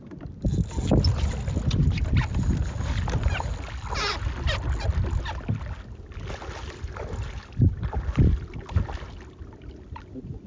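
Water sloshing and knocking against a canoe, with a few louder thumps: the loudest about a second in, two more near the eight-second mark.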